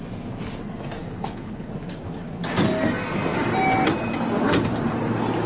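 Interior of a local commuter train car: the low rumble of the train easing to a stop. About two and a half seconds in, the doors slide open with a sudden burst of noise, followed by several short steady tones.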